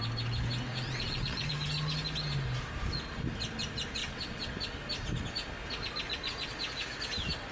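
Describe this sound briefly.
A flock of great-tailed grackles calling: repeated bursts of fast, rattling chatter, coming in clusters again and again.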